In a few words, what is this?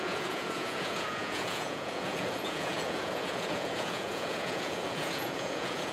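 freight train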